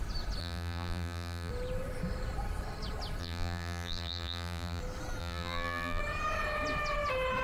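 Savanna ambience: several short bird chirps and quick falling whistles, over a low steady background noise. From about six seconds in, a long held pitched call with several overtones rises above everything else and steps slightly in pitch near the end.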